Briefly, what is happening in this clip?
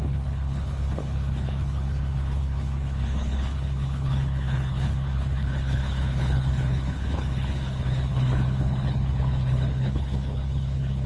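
Diesel engine of a small Komatsu D20A crawler bulldozer running steadily while it works, with scattered clanks.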